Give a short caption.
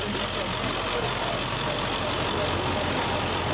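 Chainsaw revving up and down several times over a steady background noise.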